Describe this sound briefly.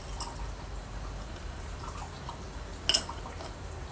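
Metal parts of an air compressor pump clinking and tapping as a cover is fitted onto the housing and its bolt turned with a hex key.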